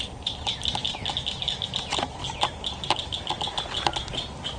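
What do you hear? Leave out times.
Rapid, high-pitched chirping trills from small wildlife, coming in three long runs, with scattered sharp clicks.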